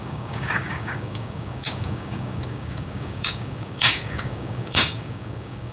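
Restored Lockwood padlock being worked by hand and with its key: sharp metallic clicks as the steel shackle snaps shut and releases. Four loud clicks come in the middle, with a few lighter ticks of the key and mechanism between them.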